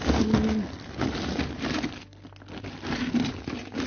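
Plastic bags and packages of frozen food crinkling and rustling as they are handled and shifted in a freezer drawer, easing briefly about two seconds in.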